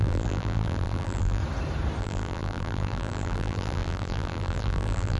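Low, uneven outdoor rumble with a few brief swells, and faint short high chirps from birds.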